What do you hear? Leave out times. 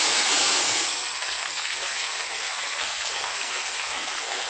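Water flowing over rainforest creek cascades in a steady rush.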